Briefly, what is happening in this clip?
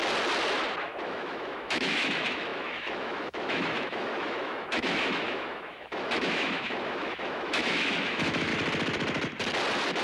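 Sustained gunfire, mostly machine-gun fire: rapid shots running almost without pause, with a few brief lulls.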